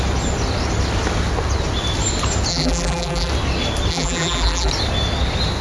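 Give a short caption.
A mixed flock of small songbirds calling in the shrubbery: many short, thin, high call notes scattered throughout over a steady background noise.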